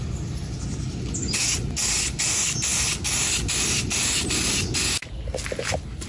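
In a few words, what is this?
spray can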